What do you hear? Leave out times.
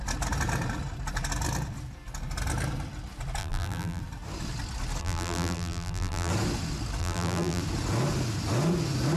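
Twin-turbo LS V8 idling with a lumpy, big-cam-sounding note.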